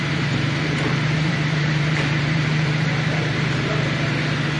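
Lifted Jeep Cherokee's engine running steadily at low revs as it crawls over rocks.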